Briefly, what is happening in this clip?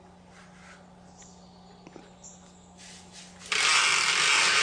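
Battery-powered Kobalt toy circular saw running.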